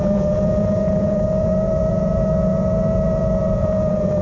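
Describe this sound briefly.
FPV racing quadcopter's brushless motors and propellers whining steadily in flight, recorded by the camera mounted on the drone, over a low rush of prop wash.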